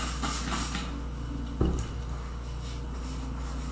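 Trigger spray bottle squirted a few times in quick succession onto a cloth: short hissing spurts in the first second. A single light knock follows about halfway through.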